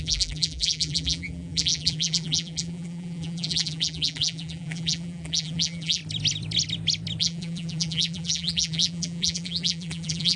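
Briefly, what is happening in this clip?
Bar-winged prinia (ciblek) singing.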